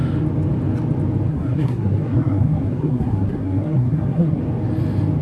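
Steady low machine hum with no speech, and a faint click about two seconds in.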